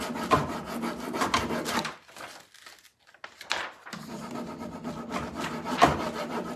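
Hands rubbing a rub-on transfer's plastic carrier sheet against a painted wooden bench: scratchy rubbing in two stretches with a short pause in the middle, and a few sharp taps.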